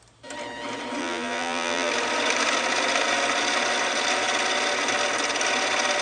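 Mini lathe switching on about half a second in and running steadily, coming up to speed over the next couple of seconds, while a cloth with polishing compound rubs against the spinning aluminum workpiece to polish it to a mirror finish.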